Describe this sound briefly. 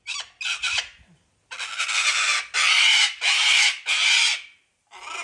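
Sulphur-crested cockatoo screeching: two short harsh calls.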